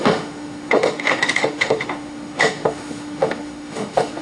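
A screwdriver working screws out of the grill's metal housing: irregular small clicks and metallic clinks, with a short run of quick ticks about a second in. A faint steady hum runs underneath.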